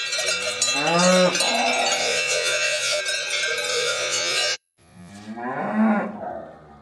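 Many cowbells ringing together from a grazing herd of cattle, with a cow mooing once about a second in. The bells cut off suddenly, and a second cow moos once, fading out near the end.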